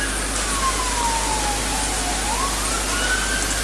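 A faint, distant siren wailing under near-silent room tone: one slow glide down in pitch over about two seconds, then back up.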